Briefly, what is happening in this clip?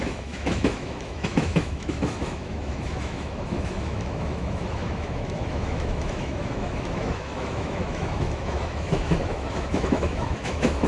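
Wooden train running along the track: a steady rumble with a dense clatter of wheels over the rail joints and carriages rattling.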